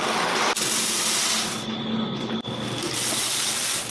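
Dry popcorn kernels scooped from a paper sack and poured into a stainless-steel popcorn-machine hopper, making a dense, loud rattling hiss that breaks off abruptly twice.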